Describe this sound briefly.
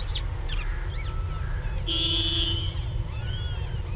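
Newborn kittens mewing: a string of short, high-pitched calls, over a steady low rumble.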